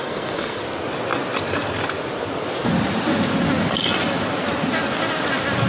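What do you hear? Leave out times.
A steady high insect drone from the surrounding forest.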